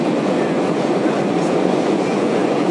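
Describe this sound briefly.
Steady cabin noise inside an Airbus A320 climbing after takeoff: an even rumble of the jet engines and rushing air, holding a constant level.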